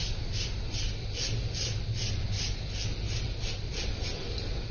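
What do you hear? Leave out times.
Feather Popular safety razor scraping lathered stubble in short, quick strokes.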